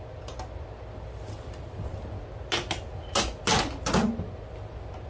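A run of four or five sharp snaps and cracks, starting about halfway through, as the thin LCD panel of a TV is lifted and flexed off its backlight frame.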